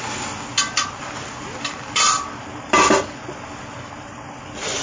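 Metal cookware clanking as a boiling steamer pot and its lid are handled: a light clink about a second in, then two loud sharp knocks close together near the middle, and a softer scrape near the end.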